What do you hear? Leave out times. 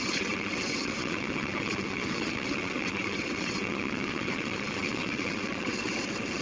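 Water-well drilling rig running steadily while it drills: a continuous machine drone from the drill drive and its pump unit.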